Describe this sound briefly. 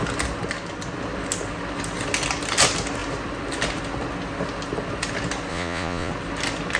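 Cardboard cheese box and its foil wrapper being opened and handled: scattered crinkles and sharp clicks in clusters.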